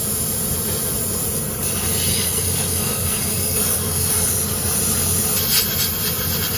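Airbrush compressor running with a steady low hum, while the airbrush hisses in a few short bursts of paint spray near the end.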